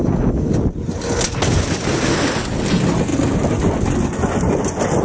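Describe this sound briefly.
Crash-test impact on a steel cable barrier.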